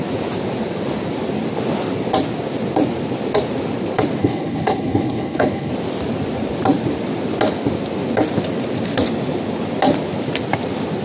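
About a dozen sharp chopping strikes at an uneven pace, roughly one a second, starting about two seconds in and stopping near the end.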